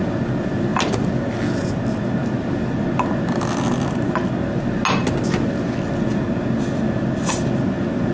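About six light, sharp clicks and clinks of lab glassware and plastic bottles being handled and set down, the sharpest about four and a half seconds in, over a steady low room hum.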